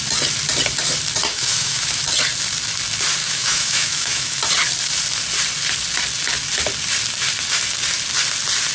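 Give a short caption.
Garlic fried rice with egg sizzling in a metal wok while a metal spatula stirs and tosses it, with frequent quick scrapes and clicks of the spatula against the pan over a steady hiss.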